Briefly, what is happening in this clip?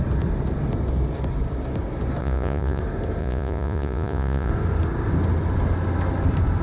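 4x4 driving on a soft sand track, heard from a camera mounted low beside the front wheel: a loud, steady low rumble of tyre and driving noise.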